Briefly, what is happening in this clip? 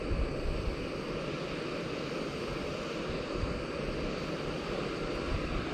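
Backpacking gas canister stove burning steadily under a pot of water that is heating toward a boil, with wind buffeting the microphone now and then.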